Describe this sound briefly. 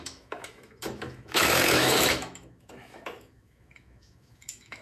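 Power drill/driver running in three short bursts.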